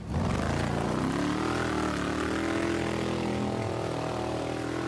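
Off-road buggy's V8 engine revving hard under load. The revs dip briefly near the start, climb over the next couple of seconds, then hold high and steady as the buggy digs into a steep mud bank.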